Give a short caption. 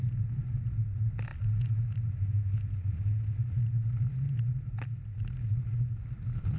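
Strong wind buffeting the camera microphone as a rumble, over the rush and hiss of water and spray streaming past the hull of a Nacra 14 Squared catamaran sailing fast. Frequent short sharp taps and knocks come through it.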